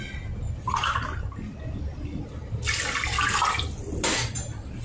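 Water poured from a steel cup into an aluminium pressure cooker of washed rice, splashing for under a second about three seconds in. A short knock comes just after, with a smaller sound about a second in.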